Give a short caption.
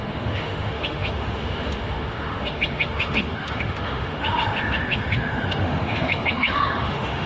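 Young chickens chirping: short runs of quick, high chirps.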